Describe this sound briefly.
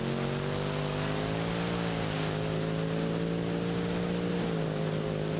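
A boosted Chevrolet TrailBlazer SS 6.0 L V8 at full throttle on a drag pass: held at a steady pitch.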